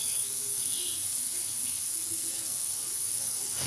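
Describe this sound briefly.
Steady hiss of a lit gas stove burner heating a wok of oil.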